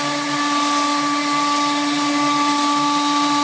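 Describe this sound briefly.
CNC router spindle running steadily with a constant whine as it cuts grooves into a large sheet of wood board.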